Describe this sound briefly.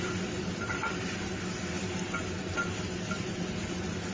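Cubed potato, pumpkin and brinjal sizzling as they fry in hot mustard oil in a stainless steel pot. They are stirred with a flat metal spatula that now and then scrapes and clinks against the pot.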